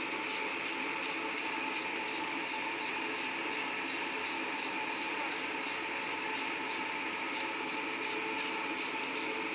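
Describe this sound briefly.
Inline centrifugal duct fan running steadily: a constant rush of air over a motor hum.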